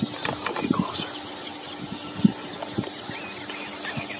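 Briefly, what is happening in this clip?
Insects droning steadily in one high, even tone, with faint scattered rustles and soft knocks close by.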